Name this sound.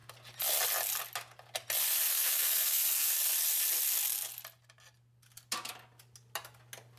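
air ratchet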